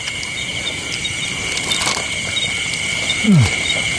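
Steady chorus of night insects, crickets, trilling without a break, with a short falling human vocal sound about three and a half seconds in.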